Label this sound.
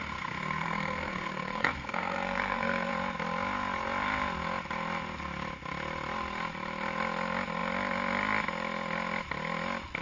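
dirt bike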